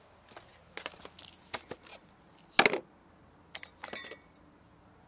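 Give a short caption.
Glass milk bottles being handled.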